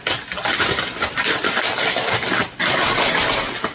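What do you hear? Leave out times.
Foil storage bag crinkling as it is handled, shaken down and packed with dry, crumbly freeze-dried soup pieces, in uneven bursts of quick crackles with quieter gaps between.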